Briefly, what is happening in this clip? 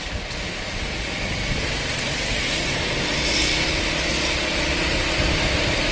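Honda BeAT automatic scooter on the move: low wind rumble on the microphone over the scooter's small single-cylinder engine running steadily.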